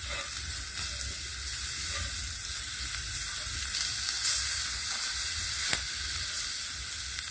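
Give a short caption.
Zucchini and eggplant slices sizzling steadily on a hot steel griddle plate over a wood fire.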